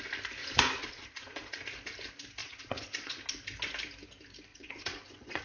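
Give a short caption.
Water poured from a plastic bottle down the inside wall of a stainless steel stockpot, splashing onto packed artichokes as the pot is filled.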